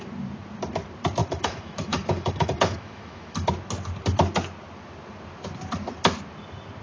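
Computer keyboard being typed on: quick runs of keystrokes in short bursts with brief pauses between words, one keystroke louder than the rest about six seconds in.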